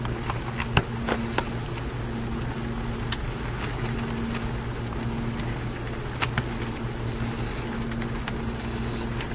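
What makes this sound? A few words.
owl chick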